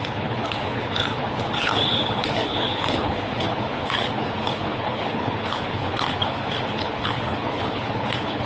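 Close-up chewing of hard wet charcoal lumps: irregular sharp crunches and clicks over a steady hiss, with a brief squeak about one and a half seconds in.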